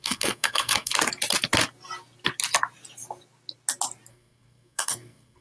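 Typing on a computer keyboard: a quick run of keystrokes for about two seconds, then a few separate clicks.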